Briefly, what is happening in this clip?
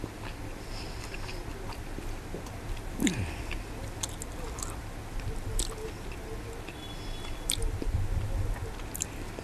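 Close-miked chewing and wet mouth sounds of someone eating rice mixed with shredded Bombay duck (lote fish) curry by hand, with many scattered sharp smacks and clicks.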